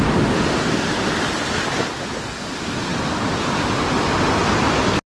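Rough, storm-driven sea: waves breaking and washing in steadily, with wind noise on the microphone. The sound cuts off suddenly just before the end.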